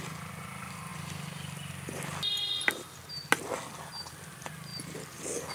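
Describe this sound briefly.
Wooden ladle stirring thick upma in an earthen pot.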